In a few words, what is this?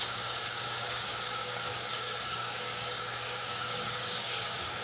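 faucet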